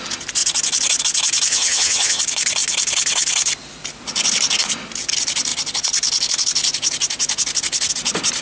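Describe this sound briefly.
Hand sanding of an Orlik 153 petrol lighter's metal parts with a grey abrasive stick: runs of quick, scratchy rubbing strokes broken by short pauses, with a few sharp clicks.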